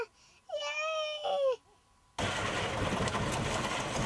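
A small boy calling out in a high voice, "Grandpa, grandpa! Ah!", twice. About two and a half seconds in, a loud, even rushing noise begins as a load slides out of a tipped cart bed.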